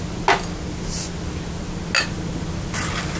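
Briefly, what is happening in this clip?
Scattered sharp clicks and short metallic rattles and scrapes from handling a manual coffee grinder.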